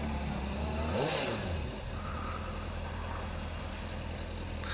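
Honda CBR sport-bike engine running at low speed, with a brief rev about a second in that rises and falls, then a steady low run.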